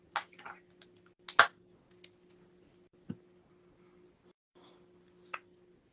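Irregular short clicks and light taps of handling close to a phone's microphone, the loudest about a second in, over a faint steady hum.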